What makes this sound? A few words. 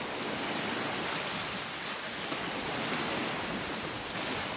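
sea and wind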